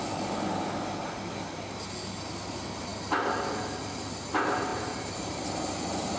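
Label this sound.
hammer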